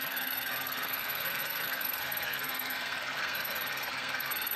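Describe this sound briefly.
Homemade metal lathe running, its chuck turned by a treadmill motor.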